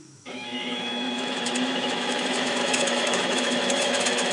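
Harbor Freight 7x10 mini lathe switched on: its motor starts about half a second in, spins up over about a second, and then runs steadily with a whine as the chuck turns the piston.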